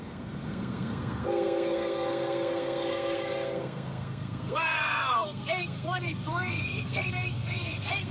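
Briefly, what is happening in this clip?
Diesel freight locomotive's air horn blowing for a grade crossing: five blasts, the last three long, short, long, over the steady rumble of the approaching train.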